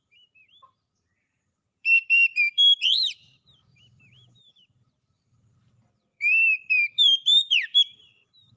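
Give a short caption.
Oriental magpie-robin singing.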